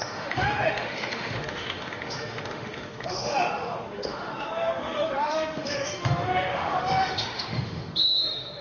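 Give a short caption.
Live basketball game in a gym: a basketball being dribbled on the hardwood court, under a steady din of players' and spectators' voices calling and shouting over each other.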